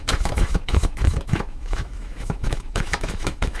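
A tarot deck being shuffled by hand: a quick run of crisp card slaps for the first second and a half, then slower, softer, scattered slaps.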